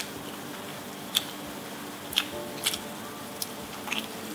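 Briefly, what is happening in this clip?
Close-miked chewing and lip smacks of someone eating nasi padang by hand: about six short, sharp wet clicks spread over a faint steady hum.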